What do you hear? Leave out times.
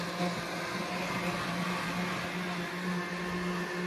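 Oster blender motor running steadily under load, blending a banana into a thin liquid.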